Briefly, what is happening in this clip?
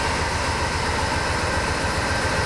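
Double-stack intermodal freight cars rolling past at close range: a steady rumble and rattle of wheels on rail, with a thin wheel squeal that slides slowly lower.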